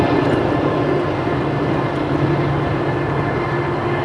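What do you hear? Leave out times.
Diesel locomotives of a long double-stack freight train running on a mountain grade, a steady drone of engine noise carrying several held tones.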